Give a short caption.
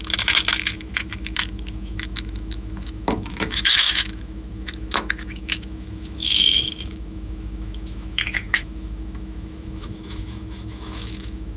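Plastic sequins dropped by hand onto slime in a glass tray and shaken from a small plastic cup: irregular light clicks and rattles, with several louder rattling clusters.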